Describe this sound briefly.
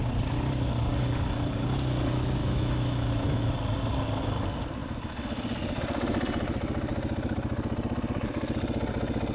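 2018 KTM 500 EXC-F's single-cylinder four-stroke engine running under load, its pitch rising and falling with the throttle.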